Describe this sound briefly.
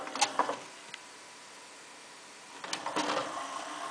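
Sony CDP-C345 five-disc carousel CD changer opening its tray.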